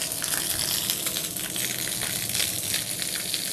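A jet of water pumped by a small dishwasher pump through a drain hose, splashing steadily onto paving stones in an even, crackly patter.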